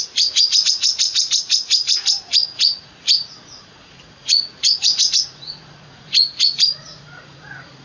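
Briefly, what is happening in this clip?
Female brown-throated sunbird calling.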